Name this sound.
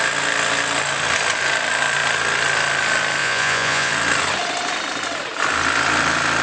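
jigsaw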